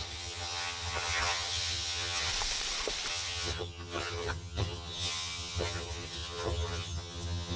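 Chicken pieces sizzling and frying in a wide aluminium kadai as freshly added ground spice masala is stirred in with a wooden spatula. The spatula gives short scrapes and knocks against the pan now and then over the steady sizzle.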